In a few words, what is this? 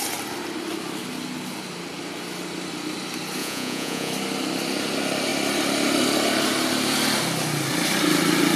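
vehicle engine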